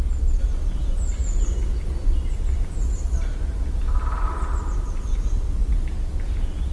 Morasko nature reserve, beaver pond - woodpeckers and others
(binaural) a warm, sunny day in the forest. even though it's february many birds are active. beak knocking of the woodpeckers spreads around the forest.
Poznań, Poland, 13 February 2015, 14:00